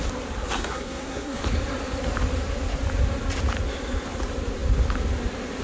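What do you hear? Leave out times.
Honeybees buzzing around the hives: a faint, steady hum of many bees in flight, with a few light clicks.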